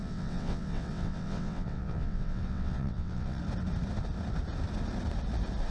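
Mercedes G-Wagon with an OM606 turbodiesel inline-six cruising steadily at highway speed, heard from a camera mounted outside on the bonnet: a loud, even blend of engine drone, tyre noise and wind rushing over the microphone.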